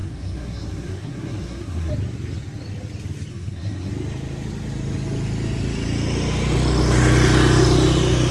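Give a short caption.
A motor vehicle's engine passing by.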